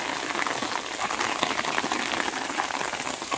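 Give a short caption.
Steady rain pattering on the road and surrounding foliage.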